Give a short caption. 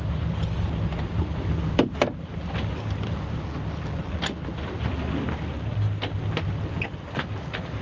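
A fishing boat's engine running steadily under way, with wind noise on the microphone. A few sharp knocks stand out.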